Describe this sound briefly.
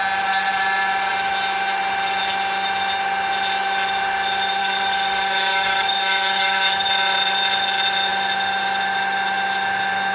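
Router motor in a hand-guided copy carver running steadily at high speed while its bit cuts a groove along the outline of a part: a steady high-pitched whine whose tone shifts slightly now and then.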